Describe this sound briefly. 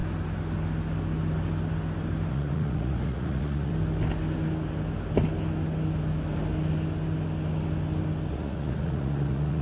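Motorboat engine running with a steady low drone, a hum held on a few constant pitches.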